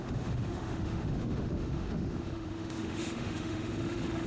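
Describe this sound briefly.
A small motor vehicle's engine running at a steady, even speed.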